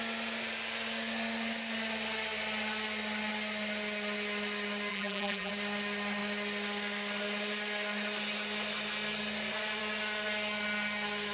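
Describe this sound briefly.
Black & Decker electric rotary palm sander running steadily with an 80-grit disc, sanding old clear coat off wooden bench slats: a constant motor hum with a rough sanding hiss.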